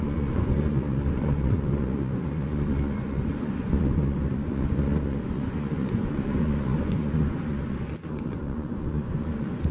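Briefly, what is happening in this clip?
Airbus A319 corporate jet's engines giving a steady, low rumble as the aircraft climbs away into the distance.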